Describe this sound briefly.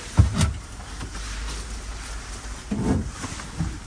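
Knocks and clunks from a folding vehicle seat's metal frame being handled and fitted onto a plywood box, with scraping and handling noise between them.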